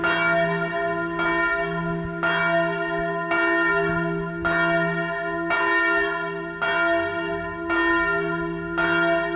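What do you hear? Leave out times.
A single large church bell, bell 1 of the peal, tolling alone.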